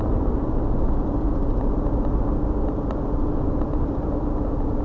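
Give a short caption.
Steady road and engine noise inside a car's cabin cruising at about 35 mph, with a steady low hum.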